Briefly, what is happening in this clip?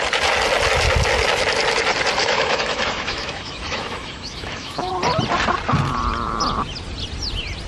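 Hens foraging in grass close by: soft clucking calls with busy pecking, scratching and rustling of the grass.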